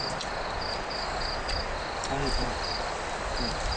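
Crickets chirping at night: a high chirp repeating evenly about three times a second over a faint background hiss.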